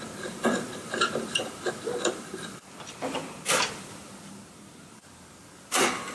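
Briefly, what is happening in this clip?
Small irregular metallic clicks, clinks and knocks as a screwdriver and hands work the brake springs and brake band of a Revox B77 reel-to-reel's tape transport.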